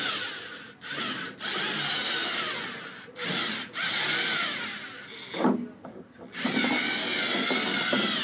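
LEGO Mindstorms NXT robot's servo motors and gears whirring in several starts and stops, each run lasting up to about two seconds, with a high whine that wavers in pitch.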